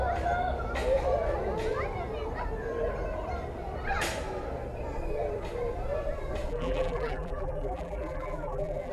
Court-St.-Étienne, Belgique - Ecole de Sart
A school called école de Sart. Sounds are coming from very young children playing.
Court-St.-Étienne, Belgium, 4 September 2015